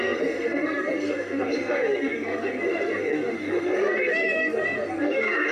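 Several voices talking over one another, with a few high-pitched voices rising and falling among them: chatter of people at an outdoor stage.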